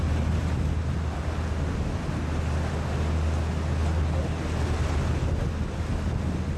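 Open canal tour boat under way: its engine drones as a steady low hum, with water wash and wind buffeting the microphone.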